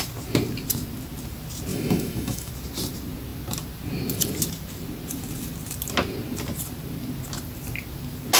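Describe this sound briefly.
Rolled newspaper tubes rustling and crackling in the hands as they are wound tightly around a stem.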